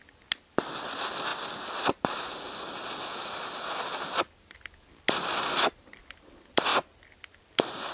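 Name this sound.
gas lighter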